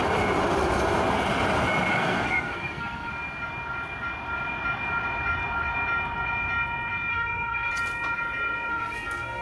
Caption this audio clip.
Light Rail Train Passing
VTA Light Rail crossing. Crossing Guard bell chiming loudly, and Doppler effect of train passing.
Recorded on a Samsung S8.
alarm, bell, Crossing, guard, rail, Train, Trains